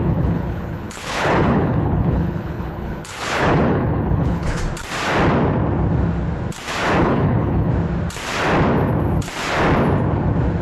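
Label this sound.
machine gun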